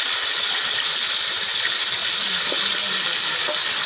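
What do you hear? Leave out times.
Mutton pieces sizzling steadily in hot oil in an iron karahi, with a few light knocks of a metal spatula stirring them.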